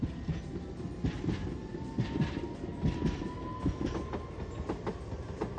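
Hiroden articulated tram running past on ballasted track, its wheels knocking irregularly over rail joints and points. A thin squeal rises slowly in pitch through the middle of the pass.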